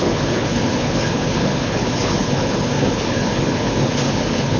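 Steady low rumbling hum of background machine noise in the room, with a few faint scratches of a marker writing on a whiteboard.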